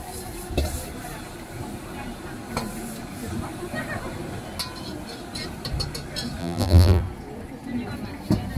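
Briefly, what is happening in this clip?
Egg fried rice sizzling in a wok while a metal ladle scrapes and clanks against the wok as the rice is stirred and tossed.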